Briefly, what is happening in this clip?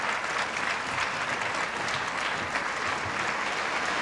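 Theatre audience applauding steadily, the dense clatter of many hands clapping at an even level.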